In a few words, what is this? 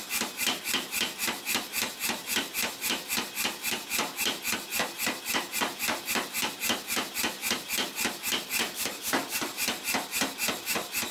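power hammer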